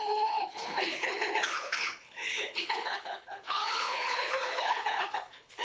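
Baby laughing in several long, high-pitched peals with short breaks between them.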